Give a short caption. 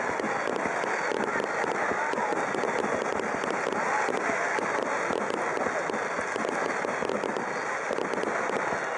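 Aerial fireworks shells bursting over a river in a rapid, continuous barrage: a dense stream of bangs and crackling with no pause.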